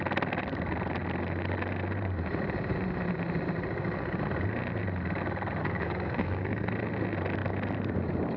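KTM 390 Adventure's single-cylinder engine running at low road speed, a low, fairly steady engine note, heard over the rumble of tyres and wind.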